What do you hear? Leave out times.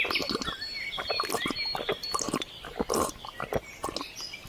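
Birds chirping, with many irregular light clicks and taps of small stone pebbles being handled and set down.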